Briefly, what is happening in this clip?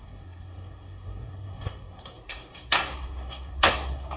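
Gas grill burner control knobs being pushed in and turned one after another, with several sharp ignition clicks, lighting the main burners on their lowest flame. A low rumble comes and goes between the clicks.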